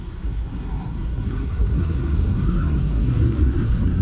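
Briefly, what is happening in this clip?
Boeing 757 jet engine spooling up for the takeoff roll, heard from inside the cabin: a rising whine over a heavy, steady rumble.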